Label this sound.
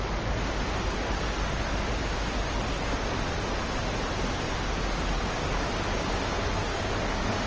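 stream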